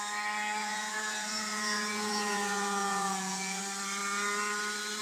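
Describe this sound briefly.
Two-stroke chainsaw cutting into a log for carving.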